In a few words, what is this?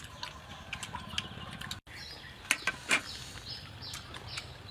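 bird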